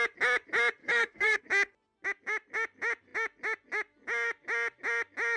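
Handmade Louisiana cane duck call, a river-cane barrel with a red cedar insert and a hard rubber reed, blown in a loud run of quick quacks, about three a second, with a short break about two seconds in.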